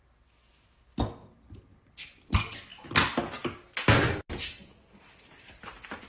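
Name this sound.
bottle opener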